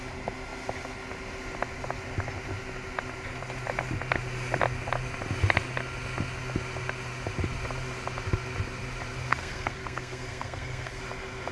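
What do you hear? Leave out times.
Twin Yamaha outboard motors running at speed, a steady engine note with spray and hull slapping against the waves in many sharp knocks.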